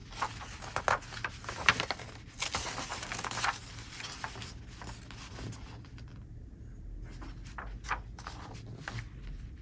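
Paper pages of a stapled instruction booklet being turned and handled. There is rustling and soft taps of paper, with a longer rustle about two and a half seconds in, then only occasional light ticks.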